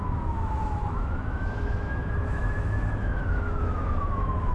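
Emergency-vehicle siren wailing in slow rise-and-fall sweeps: the pitch jumps up about a second in, climbs gradually, then falls slowly through the rest, over a steady low rumble.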